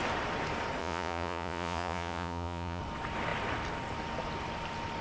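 A steady rushing noise, like surf or wind, with a constant high-pitched tone held over it.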